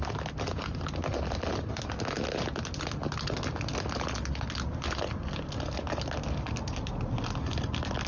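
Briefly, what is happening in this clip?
Plastic food packaging crinkling as it is handled, in irregular crackles with a couple of short pauses.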